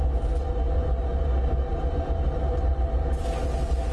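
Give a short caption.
Raku kiln firing: the fire and its air blower running with a loud, steady deep rumble.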